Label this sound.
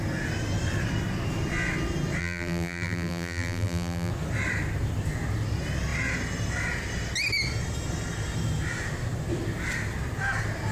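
parrot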